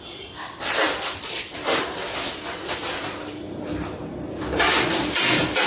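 Clear plastic packaging bag being handled, crinkling and rustling in irregular bursts, with the loudest crackles near the end.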